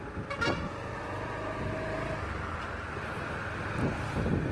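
A motorcycle engine running at a steady cruising speed while riding, with wind rushing over the microphone.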